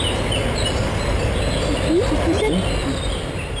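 Steady low rush of a river in flood, with birds chirping near the start and a brief murmur of a voice about two seconds in.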